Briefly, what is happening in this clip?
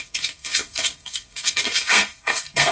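A deck of tarot cards shuffled by hand.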